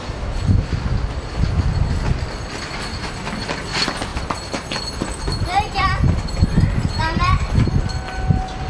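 Street ambience: the voices of passers-by over a constant low rumble of traffic and wind. Two short, high, wavering voices stand out about six and seven and a half seconds in.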